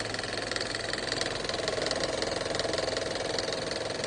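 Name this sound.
mechanical rattle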